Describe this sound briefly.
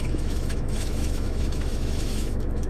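A man biting into a triple-patty pretzel-bun burger with fried onions and chewing it, with faint crunches scattered through, over a steady low hum.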